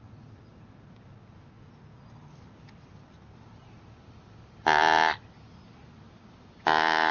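Handmade deer call with a turned wooden barrel and a flexible corrugated tube, blown twice: a short steady-pitched call about four and a half seconds in, then a longer one near the end.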